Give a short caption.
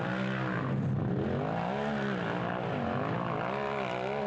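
Rock bouncer race buggy's engine revving hard over and over as it climbs a rocky hill.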